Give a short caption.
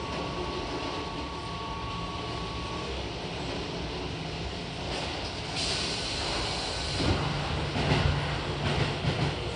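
Keio 7000 series commuter train standing at a platform with its doors open, over a steady rumble.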